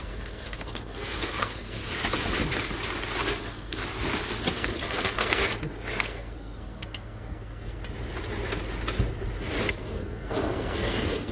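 Crumpled brown packing paper rustling and crinkling as a hand digs through it in a dumpster, in repeated bouts with a quieter lull partway through.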